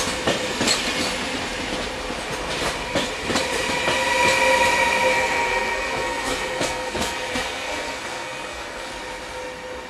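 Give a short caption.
NS double-deck electric InterCity train running past close by: its wheels click over the rail joints and points, over a steady whine.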